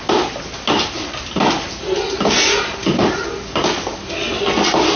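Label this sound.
wooden spoons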